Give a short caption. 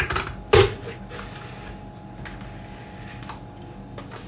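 A handful of sharp plastic clicks and knocks from a Kenwood blender's jar being handled and seated on its motor base.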